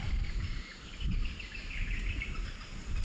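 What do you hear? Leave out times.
Insects and birds chirping steadily.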